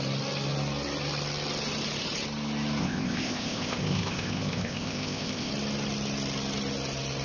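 Diesel tractor engine running steadily near idle, its note stepping up slightly about two and a half seconds in.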